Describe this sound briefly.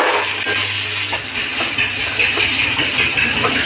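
Metal slotted spatula stirring and scraping sago pearls, fried potato and tomato in a hot metal kadai, with the mix sizzling in ghee.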